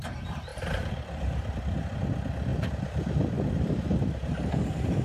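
2008 Bobcat S220 skid steer's diesel engine running at idle, a steady low rumble that grows a little louder over the seconds.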